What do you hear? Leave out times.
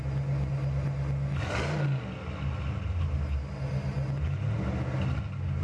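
1978 Lincoln Continental Mark V's 460 cubic-inch V8 running through Thrush exhausts. It idles steadily just after starting.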